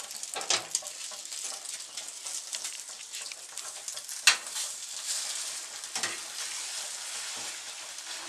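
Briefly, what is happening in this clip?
Egg sizzling as it fries in a metal frying pan, with metal utensils scraping and tapping the pan now and then.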